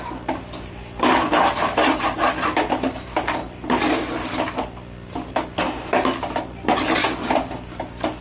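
Metal spoon scraping and knocking against the inside of a metal cooking pot in irregular strokes as chicken pieces are stir-fried in a thick spice masala without water.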